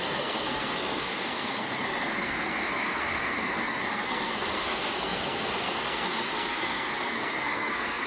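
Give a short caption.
Loud, steady hiss of a pressure washer's water jet blasting into a finned coil.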